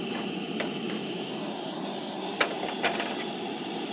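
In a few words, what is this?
camp stove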